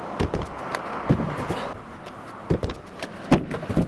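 Several sharp thumps and slaps as a parkour runner's feet and hands strike a painted obstacle wall during a webster-to-cat-leap attempt, over a steady rushing noise.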